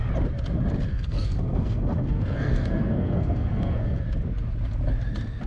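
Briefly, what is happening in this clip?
Mountain bike riding over a rough dirt trail, heard through a handlebar-mounted camera: a steady low rumble of tyres and frame, broken by frequent rattles and knocks over bumps.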